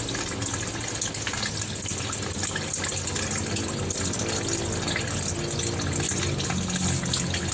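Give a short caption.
Steady running water, like a tap left running, with a thin high steady tone throughout.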